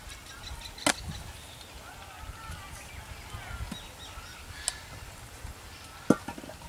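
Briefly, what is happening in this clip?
Birds chirping faintly in the background, with a few sharp knocks from a digging tool striking dry, cracked mud.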